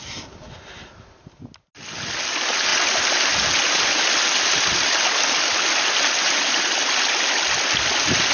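Small mountain spring spilling down over rocks: a steady rushing splash of falling water that starts abruptly about one and a half seconds in, after a quiet opening.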